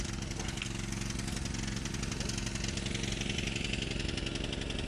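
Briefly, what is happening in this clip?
Steady low engine hum, with people talking in the background.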